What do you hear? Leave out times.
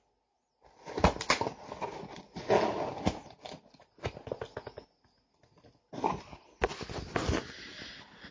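Scissors cutting through the tape on a cardboard shipping box, with the box and plastic packaging being handled: scraping, rustling and crinkling in irregular bursts with silent gaps between, and a few sharp clicks.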